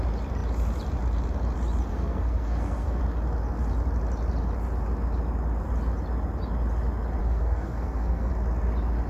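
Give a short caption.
Steady low wind rumble buffeting the microphone outdoors, with a few faint, short high chirps now and then.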